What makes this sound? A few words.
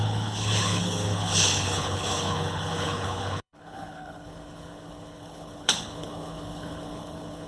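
mains hum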